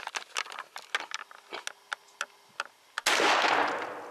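A 20-gauge single-shot shotgun fires a slug once, about three seconds in: one loud blast that fades out over a little more than a second. Scattered light clicks and taps come before it.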